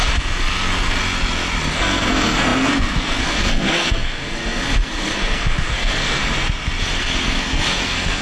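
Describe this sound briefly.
Yamaha YZ250F four-stroke single-cylinder motocross engine revving up and down again and again as the bike is ridden hard, the throttle opening and closing through corners and straights. Sharp knocks and rattles from the bike come through here and there.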